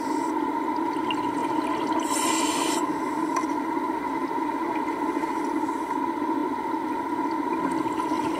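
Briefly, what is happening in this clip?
Underwater sound.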